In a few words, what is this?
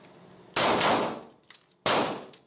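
gunshot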